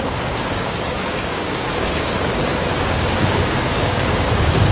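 Heavy rain pouring steadily onto a paved street and a water-covered road, an even hiss of downpour.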